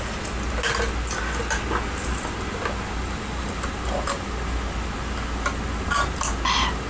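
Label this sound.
drinking straw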